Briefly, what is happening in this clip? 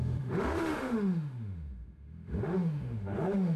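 Suzuki Hayabusa's de-catted inline-four running loud at a steady pitch, through headers with no catalytic converter.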